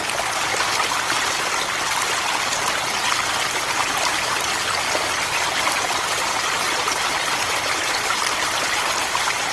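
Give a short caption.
Steady rain: a dense, even patter of many small drops that neither builds nor eases.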